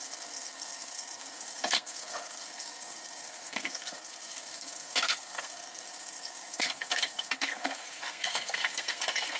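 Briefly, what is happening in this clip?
Kitchen tap running into a sink while dishes are rinsed by hand, with sharp clinks and knocks of dishes and glassware. A few clinks come first.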